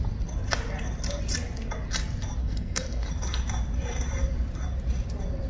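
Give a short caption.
Calico kitten eating weaning food from a small dish, chewing eagerly with irregular sharp clicks.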